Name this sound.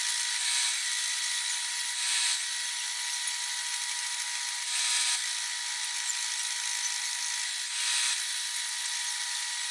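belt sander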